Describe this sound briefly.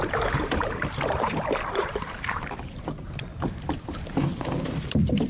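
Irregular knocks and rustling of handling in a plastic fishing kayak as a smallmouth bass is landed in a net.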